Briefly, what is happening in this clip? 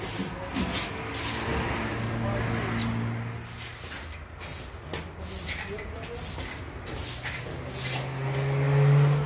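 Swishing strokes of a long straw broom sweeping a dusty concrete floor, under people talking.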